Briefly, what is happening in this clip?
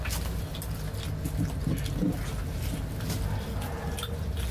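Eating sounds: puris torn and dipped by hand into potato curry, with wet squishing, chewing and many small smacks and clicks, over a steady low hum.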